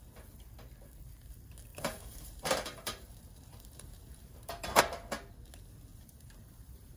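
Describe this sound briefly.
Meat sizzling on the wire grill of a small tabletop BBQ stove, with metal tongs clicking against the grate now and then.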